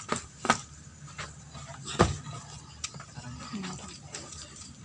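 Scattered sharp knocks and scuffs from men grappling and stepping on packed dirt during sparring, the loudest about two seconds in.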